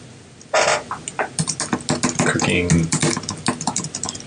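Rapid typing on a computer keyboard: a quick run of faint keystroke clicks from about one and a half seconds in, stopping just before the end, after a brief soft noise about a second in.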